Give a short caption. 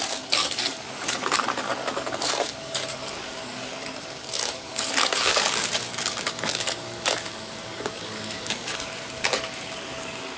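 Vacuum cleaner running steadily while it sucks up crunchy debris, which crackles and rattles in irregular bursts.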